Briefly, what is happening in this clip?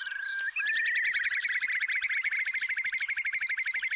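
Whimbrel calls.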